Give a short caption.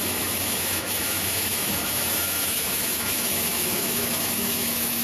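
Autonomous scrubber-dryer running: a steady whirring of its suction motor and scrub brushes with a steady low hum.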